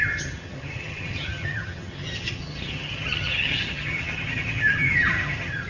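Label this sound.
songbird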